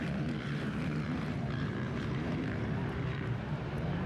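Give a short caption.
Motocross bikes racing on a dirt track, their engines revving up and down repeatedly through throttle changes and gear shifts.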